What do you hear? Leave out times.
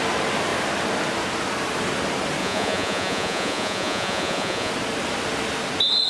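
Steady hiss of background noise at a water polo pool.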